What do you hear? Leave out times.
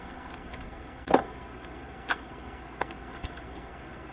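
A few short metallic clinks and taps from a homemade case-splitter puller being handled on a motorcycle engine crankcase.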